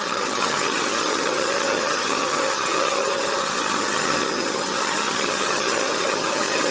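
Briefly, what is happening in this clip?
Hoover FloorMate Edge wet floor cleaner running, its suction motor giving a steady rushing noise with a constant whine.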